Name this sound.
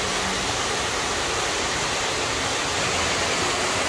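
hiss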